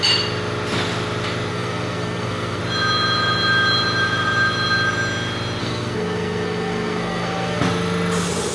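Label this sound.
screen printing press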